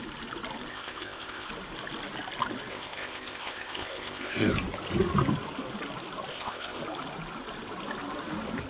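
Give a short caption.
Shallow river water trickling and running over rocks.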